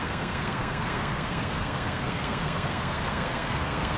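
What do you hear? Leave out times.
A steady, even rushing noise that holds at one level throughout, with no distinct events in it.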